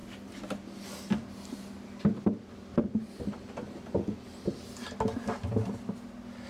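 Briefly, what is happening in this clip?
Wooden drawers being fitted into a wooden pantry cabinet.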